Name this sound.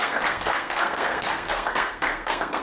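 applause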